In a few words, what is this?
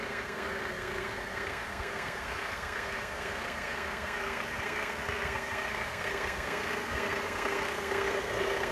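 truck engine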